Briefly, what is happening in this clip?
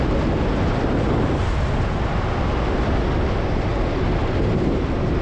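Wind rushing over the microphone, with tyre and road noise from a Zero electric motorcycle riding at highway speed.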